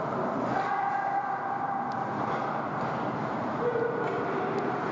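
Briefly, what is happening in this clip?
Ice hockey rink din during play: a steady blend of voices and skating noise, with a couple of held shouts and a few sharp clacks.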